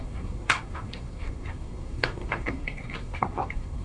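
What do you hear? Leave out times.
Close-miked chewing of a macaron, mouth closed.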